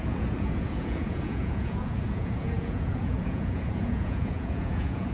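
Steady low rumble of airport terminal background noise, with a faint murmur of distant voices.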